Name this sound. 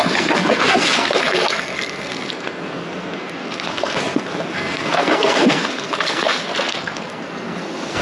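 fish splashing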